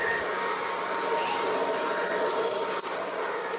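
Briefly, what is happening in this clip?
A BLACK+DECKER BV3600 12-amp corded electric blower-vac running steadily in vacuum-mulcher mode, with its collection bag on. It makes a steady motor whine with one constant high tone. Occasional crackles come through as debris is sucked off wet ground and mulched.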